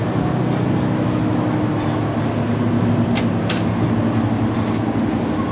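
Mercedes-Benz Citaro C2 city bus engine idling steadily while the bus stands at a stop, with two short clicks a little past the middle.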